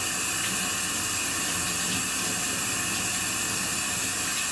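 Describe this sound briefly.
Water tap turned on and running steadily into a sink.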